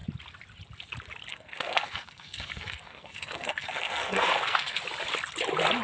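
Hands splashing and scooping through shallow muddy water and mud, with sloshing that grows louder in the second half.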